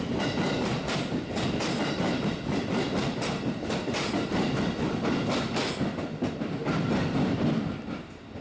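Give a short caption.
JR 207 series electric train departing.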